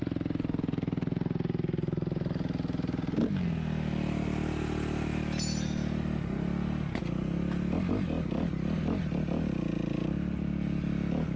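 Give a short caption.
Suzuki RM-Z250 dirt bike's four-stroke single-cylinder engine running under riding load, its pitch rising and falling again and again as the throttle is opened and closed, with a few short knocks or clatters along the way.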